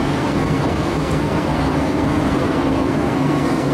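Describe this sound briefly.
Class 317 electric multiple unit heard from inside the carriage while running: a steady rumble of wheels and body, with a hum and whine from the traction motors and gearing whose tones shift a little in pitch, and a few faint clicks from the track.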